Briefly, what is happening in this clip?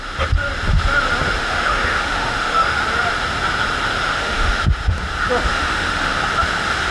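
Steady rush of a FlowRider surf machine's sheet wave: pumped water pouring up and over the ramp.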